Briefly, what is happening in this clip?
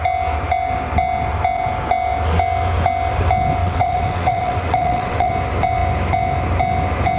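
Railway level-crossing alarm bell pulsing in a fast, even two-tone ring.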